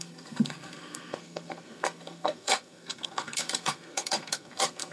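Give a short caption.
Lego bricks being pressed together and handled: irregular sharp plastic clicks and taps.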